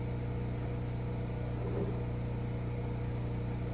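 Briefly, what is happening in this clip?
Backup generator's engine running steadily, a constant low hum, keeping the house powered through the outage.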